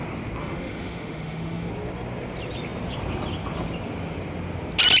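Steady street traffic rumble, then near the end a loud, short screech from a blue Quaker parrot (monk parakeet).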